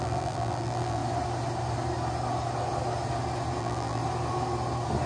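Portable milking machine running: its vacuum pump motor hums steadily while the milking unit is on a cow.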